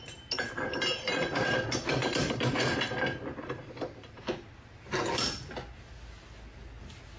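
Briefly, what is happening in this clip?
Metal tool clatter at a bench vise as a long dent-working rod is handled and set in the jaws.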